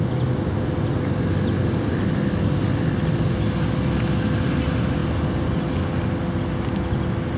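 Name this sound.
ambient noise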